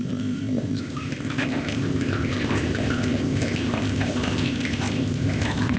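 Steady hum of reef aquarium equipment with water trickling and dripping in the tank. One sharp click comes about five and a half seconds in.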